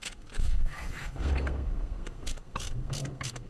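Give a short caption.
Metal parts of a motorcycle front wheel, spacers and axle clinking and knocking as they are fitted, with two stretches of wavering squeak.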